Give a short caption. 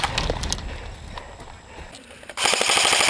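Airsoft electric gun firing on full auto.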